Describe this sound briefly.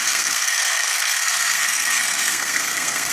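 Small live-steam model traction engines running on the spot, giving a steady hiss with a thin, even high tone throughout.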